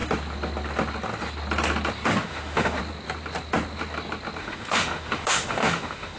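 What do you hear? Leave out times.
Irregular clicks and knocks of hard plastic, about ten of them, as a Playmobil toy ambulance's rear door is pressed and worked into place on the body, with repeated tries at getting it to snap in.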